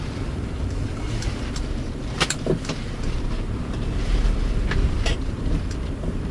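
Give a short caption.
Car interior while driving slowly: a steady low rumble of engine and tyres, with a few scattered light ticks.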